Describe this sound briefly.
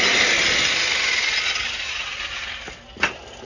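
Steady abrasive rushing of a belt polishing a big-block Mopar camshaft's bearing journal while the machine runs with a steady whine.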